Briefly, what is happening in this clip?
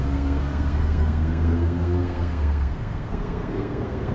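Street traffic.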